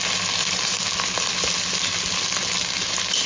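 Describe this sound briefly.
Soaked basmati rice frying in hot ghee in a nonstick pan: a steady sizzle that slowly fades, stirred with a wooden spatula.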